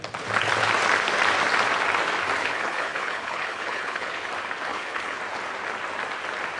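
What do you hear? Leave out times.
Theatre audience applauding.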